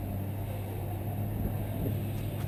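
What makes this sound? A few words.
machine hum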